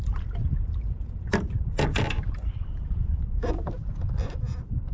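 Wind rumbling on the microphone and water lapping at a fishing boat, with several sharp clattering knocks in the middle as a crappie is lifted aboard in a landing net and handled on the deck.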